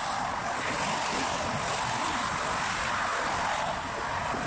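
Steady noise of car traffic driving along the bridge roadway beside the walkway: a continuous wash of tyre and engine noise with no single vehicle standing out.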